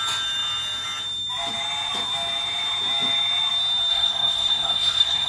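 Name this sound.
buzzer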